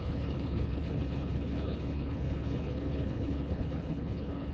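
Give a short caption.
Steady engine and airflow roar inside the cabin of an Airbus A319 jet airliner in flight, heard beside the engine.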